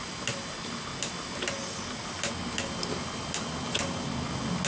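Light, sharp clicks from the plastic cassette-deck mechanism of a Sony CFD-110, about a dozen at uneven spacing, roughly one every half second.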